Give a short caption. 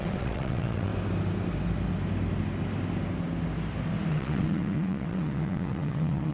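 Steady road traffic with vehicles passing.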